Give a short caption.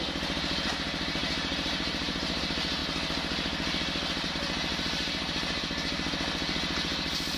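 Stationary diesel engine running steadily, driving a table circular saw whose blade rips through hard coconut-palm wood.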